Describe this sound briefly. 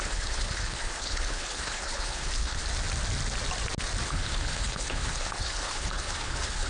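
Steady rain falling onto a wet surface, with scattered sharp ticks of individual drops striking. A low rumble swells and fades underneath.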